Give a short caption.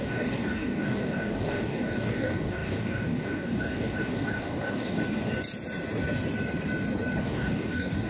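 Freight cars of a double-stack intermodal train rolling past close by: a steady heavy rumble of steel wheels on rail, with a thin steady wheel squeal and a few sharp clanks at intervals.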